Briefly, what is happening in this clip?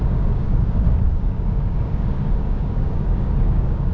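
Steady low rumble inside a Volvo lorry's cab cruising on a motorway, from its diesel engine and its tyres on the wet road.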